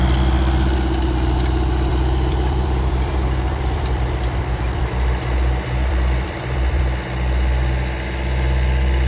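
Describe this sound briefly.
Fiat 640 tractors' diesel engines running steadily under load while pulling disc harrows over ploughed ground.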